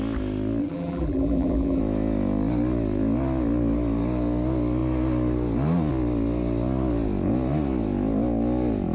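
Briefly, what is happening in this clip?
Yamaha enduro dirt bike engine, revving up and down again and again as the bike is ridden over rough ground.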